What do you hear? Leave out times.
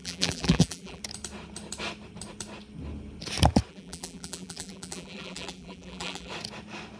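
Irregular clicking of a computer keyboard and mouse.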